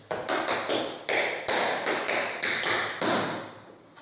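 Tap shoes striking a tiled floor in a quick rhythmic run of sharp taps, a heel shuffle, drop, tap, step, pick-up sequence, stopping near the end.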